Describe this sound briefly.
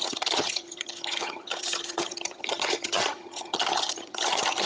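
Plastic packaging crinkling and crackling in irregular bursts as it is handled and pulled open by hand.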